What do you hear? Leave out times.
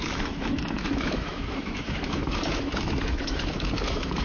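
Mountain bike rolling fast over rough, rooty dirt singletrack: a continuous rumble of tyres on the trail with frequent rattles and knocks from the bike.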